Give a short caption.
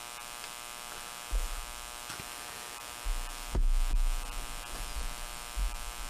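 A steady electrical hum runs underneath scattered computer-mouse and keyboard clicks and low desk thumps.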